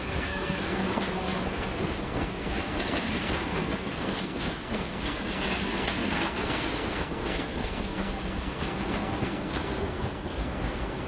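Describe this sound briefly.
Freight train cars (tank cars, an autorack, covered hoppers) rolling past at close range: steel wheels clacking over the rails with a steady rumble and rattle.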